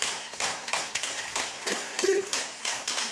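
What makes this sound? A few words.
tapping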